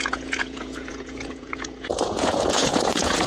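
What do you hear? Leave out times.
Pig eating mash from a feed bowl.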